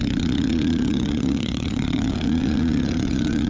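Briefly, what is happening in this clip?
KTM dirt bike's engine running under the rider, its pitch rising and falling as the throttle is worked, with several brief dips as the throttle is rolled off.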